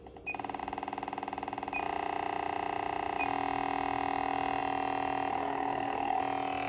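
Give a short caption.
A copper coil on a steel core buzzing as it is pulsed with a square wave, a steady tone rich in overtones.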